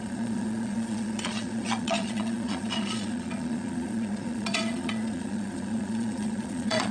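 A spatula scraping and knocking against a frying pan while fried potatoes are moved into a pan of mushrooms, with frying sizzle underneath. Three sharp knocks of the utensil on the pan stand out, the last near the end and the loudest.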